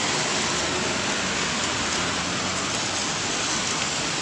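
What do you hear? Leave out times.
Steady hiss of road traffic on a rain-soaked street, tyres swishing on wet tarmac with engines running.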